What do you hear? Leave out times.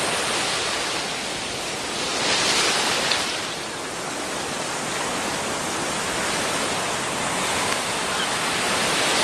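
Big ocean waves breaking on a beach.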